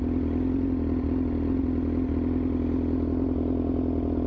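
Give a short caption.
Yamaha R6 inline-four sport bike with an SC Project aftermarket exhaust, running under way at a steady, unchanging engine pitch.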